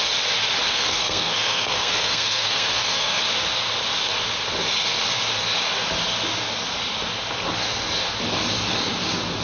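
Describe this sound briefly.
Chopped tomatoes, mint leaves and shallots sizzling and hissing in hot oil in a stone pot as they are stirred, with steady spitting crackle.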